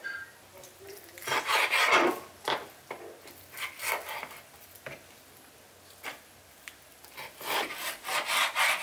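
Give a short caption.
Kitchen knife sawing through raw beef on a wooden cutting board, in bursts of rasping strokes with short pauses between, and a few sharp knocks of the blade on the board.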